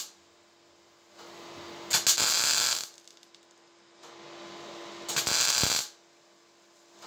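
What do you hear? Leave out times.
MIG welder laying short stitch welds along a crack in a fuel tank.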